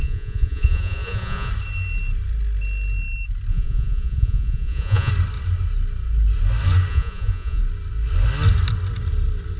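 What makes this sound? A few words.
snowmobile engine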